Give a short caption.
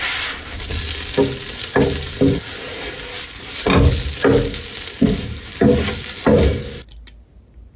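Egg omelette sizzling in a Tefal nonstick frying pan, with a spatula scraping against the pan as it is rolled.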